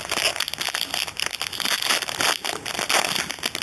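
Shiny foil wrapper of a 2007 Donruss Gridiron Gear football card pack crinkling and tearing as it is handled and ripped open by hand, a dense run of irregular crackles.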